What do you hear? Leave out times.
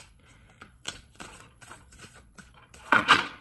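Tarot deck shuffled by hand: a run of light, irregular card clicks and flicks.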